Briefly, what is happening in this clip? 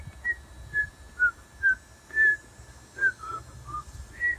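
A person whistling a slow tune: a long string of clear single notes, some short and some held with a slight waver, moving up and down between pitches. Wind rumbles on the microphone underneath.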